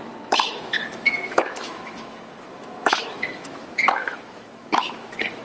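Tennis rally on a hard court: sharp pops of racket strings striking the ball, about five of them roughly a second apart, with softer ball bounces and short shoe squeaks between.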